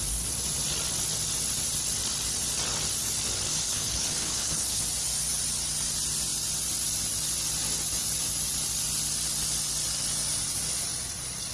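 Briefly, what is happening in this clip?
DeWalt 3800 psi pressure washer blasting concrete through a turbo (rotary) nozzle: a steady hiss of the spinning water jet hitting the surface, with the machine's steady low hum running underneath.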